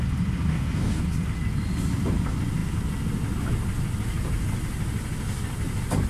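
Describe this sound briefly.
Volkswagen Volksbus 9-160 city bus engine heard from inside the cabin. Its drone dies down gradually as the bus slows to a stop. Light clicks and rattles from the bus interior are scattered throughout.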